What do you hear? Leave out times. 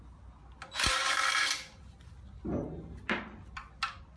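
Ratchet wrench undoing the oil pan bolts of a Hyundai Accent 1.5 16-valve engine, in about five short bursts of ratcheting between scattered metal clicks and taps of bolts and tools.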